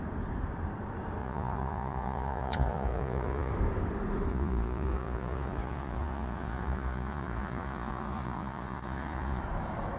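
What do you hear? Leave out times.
Steady road traffic, with vehicles passing on the highway beside the bridge and wind on the microphone.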